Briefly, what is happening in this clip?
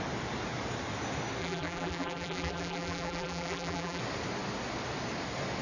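Standard gauge tinplate toy trains running on metal track, a steady even rolling noise.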